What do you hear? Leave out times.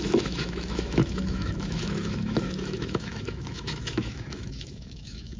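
Rhinoceros beetles crawling over each other in a plastic container: a constant irregular clicking and scratching of clawed legs and hard shells on plastic, with a few sharper clicks.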